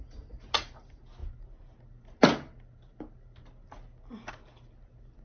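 Thrown playing cards landing with sharp slaps and taps, three clear ones about two seconds apart with fainter ticks between; the loudest comes near the middle.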